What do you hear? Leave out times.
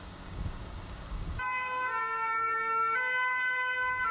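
An emergency vehicle's two-tone siren.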